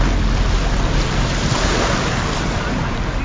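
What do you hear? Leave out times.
Waves washing against the lakeshore, with wind blowing on the microphone; the rush of water swells a few times.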